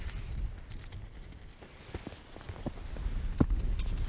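Handling noise from a body-worn camera as the wearer moves: a low rumble of rubbing against clothing with a few scattered soft knocks and clicks, the sharpest near the end.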